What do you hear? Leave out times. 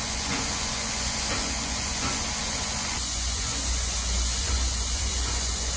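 Ol49 steam locomotive standing with its train, letting off a steady hiss of escaping steam.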